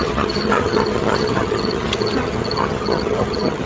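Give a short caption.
A swarm of honey bees buzzing steadily around an opened hive, with a few sharp clicks and knocks of the hive tool and wooden hive boxes being handled.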